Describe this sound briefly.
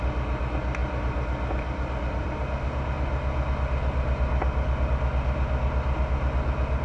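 Pipistrel Virus light aircraft's Rotax 912 engine and propeller droning steadily in flight.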